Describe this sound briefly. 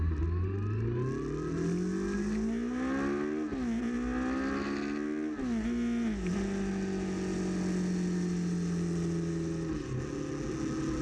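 Motorcycle engine accelerating hard through the gears.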